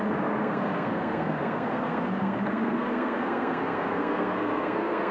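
Modified pulling truck's engine running hard under load as it drags the pulling sled, its pitch rising a little partway through.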